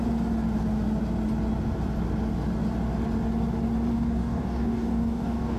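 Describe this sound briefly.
Deutz-Fahr Agrolux 80 tractor running under load and driving a PTO-powered Celikel Challenger 3 forage harvester that is chopping standing maize and blowing silage through its spout.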